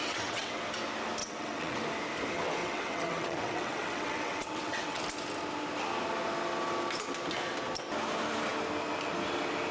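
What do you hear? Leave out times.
Factory-floor sound of plastic injection-moulding machines at work: a steady machine hum with several held tones, broken by frequent clacks and knocks.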